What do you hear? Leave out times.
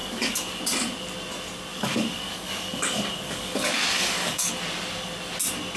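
Cat eating chunks of wet food from a plate: irregular wet chewing and smacking clicks.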